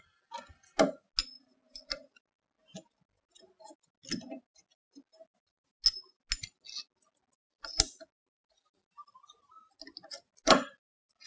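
Irregular light metallic clicks and knocks as a steel compression platen is handled and fitted onto the crosshead stud of a universal testing machine, a few with a short ring; one louder knock comes near the end.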